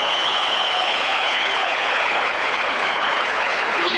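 Crowd applauding at a steady level.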